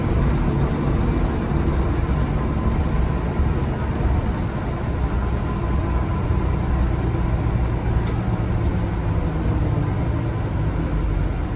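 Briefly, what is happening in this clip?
City bus heard from inside the cabin while under way, with a steady engine and road rumble.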